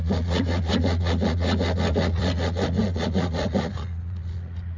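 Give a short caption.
A saw cutting through wood in long runs of quick strokes, broken by several short pauses.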